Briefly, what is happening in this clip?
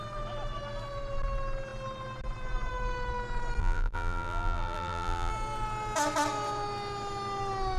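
Emergency vehicle siren winding slowly down in pitch, several tones falling together.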